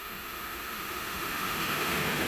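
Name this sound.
freight train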